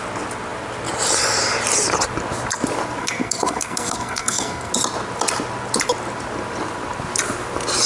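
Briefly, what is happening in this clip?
Close-miked chewing and biting of a man eating rice and chicken by hand, with frequent short clicks of spoons against ceramic bowls. A faint steady tone runs underneath.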